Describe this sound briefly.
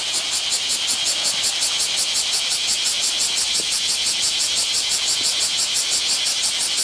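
A loud, steady, high-pitched buzzing hiss with a fast, even pulse, over a few faint splashes from Asian elephants wading and rolling in a pool.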